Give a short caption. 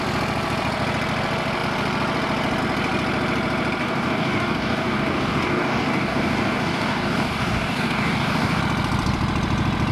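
Wood-Mizer LT15 portable sawmill's engine running steadily with no change in speed or load.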